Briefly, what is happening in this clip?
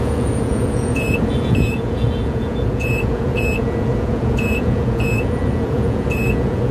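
Tower crane slewing, its drive running with a steady hum and rumble.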